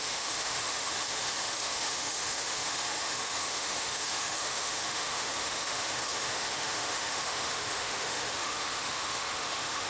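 Pancake batter sizzling in hot oil in a nonstick frying pan: a steady hiss with scattered small pops, and a single knock near the end.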